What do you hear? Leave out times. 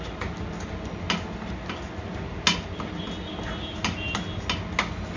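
Wooden spatula knocking and scraping in a nonstick frying pan as a ground masala paste is stirred while it fries in oil.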